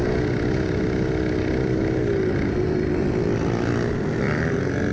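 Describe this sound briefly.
Pit bike engine revving up and down repeatedly as the rider accelerates along the straights and slows for the turns on a dirt motocross track.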